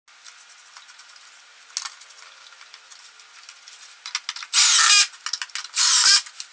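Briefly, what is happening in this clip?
Scattered rubbing, shuffling and light knocks and rattles from handling particleboard bookcase panels on carpet.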